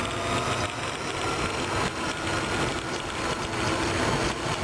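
Radio-controlled model trucks running on an asphalt track: a steady mechanical running noise with faint, even whining tones through it.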